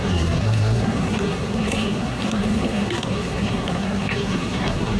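Close-up biting and chewing of a sauce-dipped fried chicken wing: scattered short crisp clicks and wet mouth sounds. A steady low hum runs underneath.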